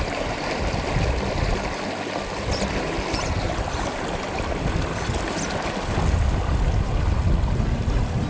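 Shallow, fast river current rushing and splashing right by the microphone, a steady loud hiss of moving water. A low rumble on the microphone builds about six seconds in.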